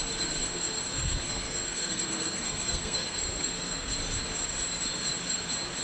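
Altar bell ringing continuously and steadily at a high pitch during the elevation of the host, marking the consecration at Mass.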